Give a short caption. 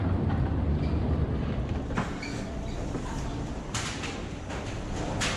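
Airport escalator running with a steady low rumble while rolling suitcases ride it.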